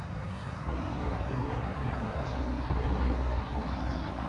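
A vehicle's engine running steadily, a low rumble that gets stronger about a second in.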